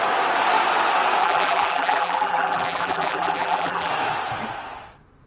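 Large football stadium crowd heard as a steady wash of crowd noise, fading out about four and a half seconds in.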